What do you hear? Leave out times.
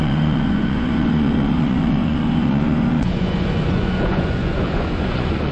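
ATV engine running steadily under way, heard from the quad carrying the camera, with rushing noise over it.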